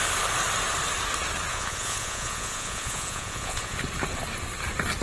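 Water poured into a hot kadai of frying flat beans and mustard paste, hissing and sizzling loudly at first and dying down. A few light clicks of a spoon against the pan come near the end.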